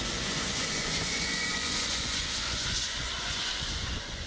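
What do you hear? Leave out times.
Antonov An-225 Mriya's six turbofan engines on landing approach.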